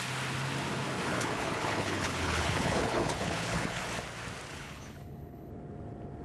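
Off-road jeep's engine running as it drives through a shallow river, with water splashing and rushing. About four and a half seconds in this drops away to a quieter steady low hum.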